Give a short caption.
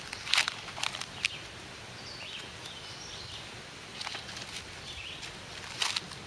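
A stack of bullet-torn paper pages rustling and crinkling as it is handled and leafed through, in several short rustles. Faint bird calls sound in the background.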